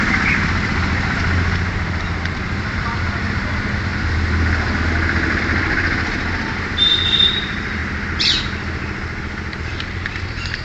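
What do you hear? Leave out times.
Motor traffic.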